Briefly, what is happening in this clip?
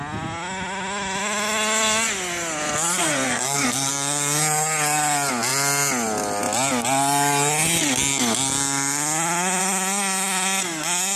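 HPI Baja 5B quarter-scale RC buggy's small two-stroke petrol engine revving up and down over and over as it is driven hard.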